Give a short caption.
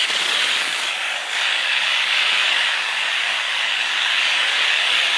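Compressed air from an air-compressor hose hissing steadily onto a fidget spinner.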